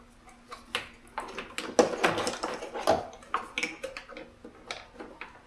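Hands handling a relay, its wiring harness and plastic trim: irregular small clicks, taps and rustles, the loudest knocks about one and a half and two and a half seconds in.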